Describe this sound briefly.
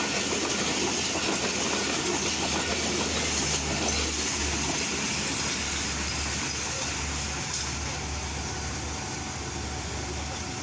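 Diesel-hauled passenger train passing close by.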